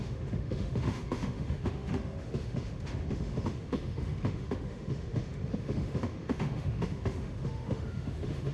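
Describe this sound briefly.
Container wagons of a long freight train rolling past, their wheels clacking steadily over the rail joints.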